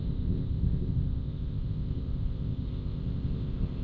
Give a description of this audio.
fahrt mit pkw durch autowaschanlage, soundmap nrw: social ambiences/ listen to the people - in & outdoor nearfield recordings